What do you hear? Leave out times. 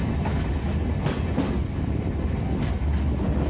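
Passenger train running, heard from aboard the coach: a steady rumble of wheels on rail with irregular clacks from the rail joints.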